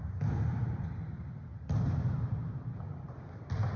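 A football being kicked and bouncing on a gym floor during a football tennis rally: three sharp thuds about a second and a half apart, each echoing in a large hall.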